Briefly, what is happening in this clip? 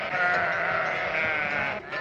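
A flock of sheep bleating, many calls overlapping with barely a pause.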